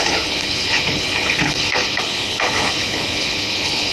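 Lever handle and latch of a steel security door being worked by hand: a handful of sharp metal clicks, irregularly spaced, the loudest about two seconds in.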